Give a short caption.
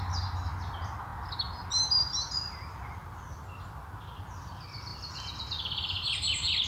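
Small songbirds singing and chirping in repeated bursts of quick, high notes, over a faint steady hiss.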